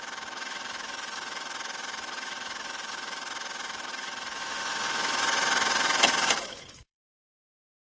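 A steady hissing mechanical running sound with a fast, fine rattle. It grows louder in the last couple of seconds, gives two sharp clicks, then cuts off suddenly.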